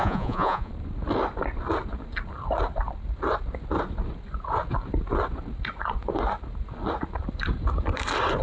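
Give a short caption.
Close-miked eating of an ice cream in a wafer cone: irregular crisp bites and crunching of the cone, with chewing in between.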